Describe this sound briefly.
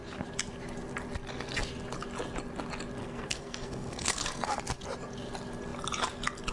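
Close-up eating sounds: biting into and chewing glazed braised meat, with many short wet smacks and crunches. A steady low hum sits beneath.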